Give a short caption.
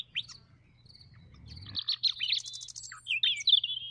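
Common nightingale singing: varied phrases of whistled notes and rapid trills, separated by short pauses.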